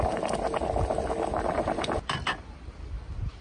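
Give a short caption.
A pot of broth boiling hard on a gas-canister camping stove, with dense bubbling and crackling.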